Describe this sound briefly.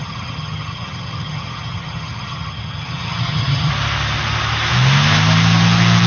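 Zenith CH701 light kit aircraft's propeller engine running steadily.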